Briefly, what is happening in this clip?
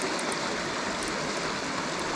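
Small stream running over a shallow stony riffle: a steady rush of water.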